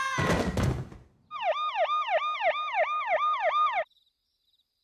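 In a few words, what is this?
siren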